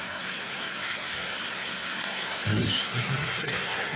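Steady hiss of rain falling, even and unbroken, with a brief low voice sound a little before the end.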